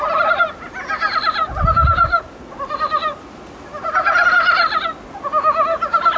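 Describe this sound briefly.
A chorus of Dybowski's brown frogs (Rana dybowskii) calling.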